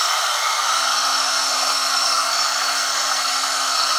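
Handheld electric heat gun running steadily: a rush of air with a low hum and a thin high whine, as it shrinks heat-shrink tubing over a soldered wire joint.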